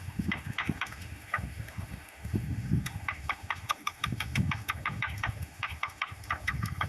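Kitchen knife chopping shallot on a wooden cutting board: a few separate strokes about half a second in, then a quick, even run of about six strokes a second through the second half.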